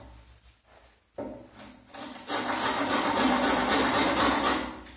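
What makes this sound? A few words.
hand tool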